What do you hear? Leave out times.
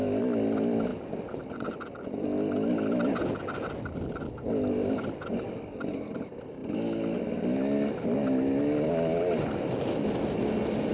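Dirt bike engine running under way on a trail, its pitch climbing and falling repeatedly as the throttle is opened and closed.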